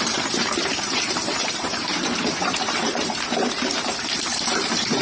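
A group of pigs eating wet feed from a trough: continuous slurping and chewing, many small wet clicks overlapping.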